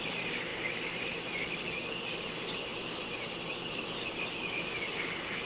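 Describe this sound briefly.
Handheld electric heat gun running, its fan blowing a steady rush of hot air with a high tone that wavers slightly.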